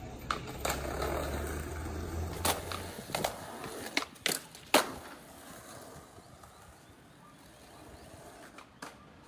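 Skateboard wheels rolling on rough concrete. Around the middle comes a run of sharp wooden clacks as the board's tail pops and the board lands back on the ground, and then the rolling goes on more quietly.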